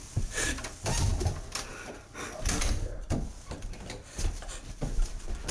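A front door being shut, then a run of sharp knocks and bumps as someone stumbles in.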